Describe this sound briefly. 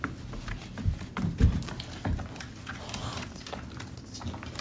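Great Dane puppy and an adult dog scuffling in play on a rug: patter of paws and claws.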